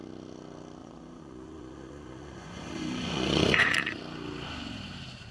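Max 6x6 amphibious ATV engine running as the machine drives up and passes close by on ice, loudest about three and a half seconds in, when there is a brief scraping spray of ice chips from the tyres. The engine keeps running steadily after the pass, then the sound cuts off suddenly.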